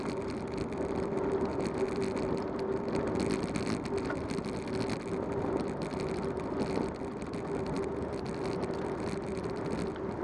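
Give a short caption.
A bicycle rolling along a paved road, heard from a camera mounted on the bike: steady rolling noise with a steady hum and a few light clicks and rattles.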